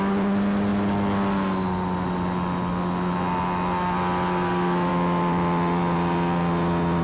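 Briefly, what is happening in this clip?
Electric motor and propeller of a Multiplex FunCub RC plane running in flight, heard close up from a camera on the wing, with a steady buzzing whine over a rush of air.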